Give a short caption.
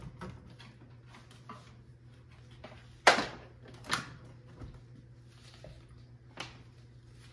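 Handling noise as a printer's power cord is plugged in: scattered knocks and bumps against the printer and its stand.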